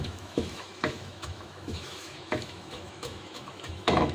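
Sliced onions and green chillies frying in hot oil in a nonstick wok, sizzling under the scrapes and taps of a wooden spatula stirring them, about one every half second, with the loudest scrape near the end.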